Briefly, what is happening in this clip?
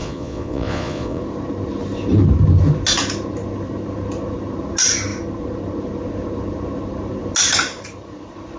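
Kitchen utensils and dishes clinking and knocking against each other in scattered sharp clatters.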